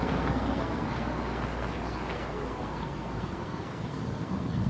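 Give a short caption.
Outdoor ambience.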